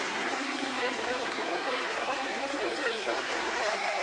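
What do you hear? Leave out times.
A large audience applauding steadily, with scattered voices calling out over the clapping.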